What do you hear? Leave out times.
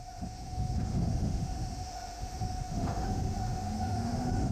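Diesel railcar passing at speed.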